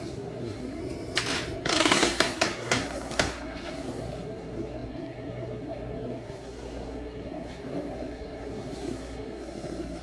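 A wooden wardrobe door being slid or handled, a burst of rubbing and rattling lasting about two seconds that starts about one and a half seconds in, over a steady low room hum.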